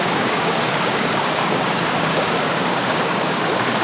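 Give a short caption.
Steady rushing noise of shallow floodwater flowing fast across a path and lawn.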